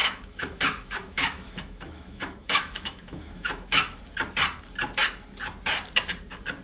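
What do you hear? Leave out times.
Hand plane shaving along a board's edge in repeated strokes, each a short rough hiss of the blade cutting wood.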